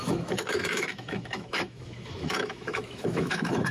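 Ceramic dishes and glassware knocking and clinking together in a series of irregular short clicks and clatters as they are handled and shifted in a bin.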